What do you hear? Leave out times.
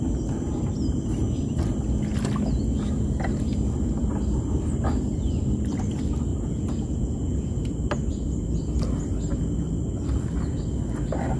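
Outdoor ambience: a steady low rumble of wind or water noise, insects droning at steady high pitches, and scattered faint clicks and taps.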